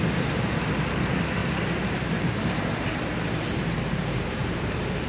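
Steady rumble of a moving vehicle's engine and road noise, heard from on board.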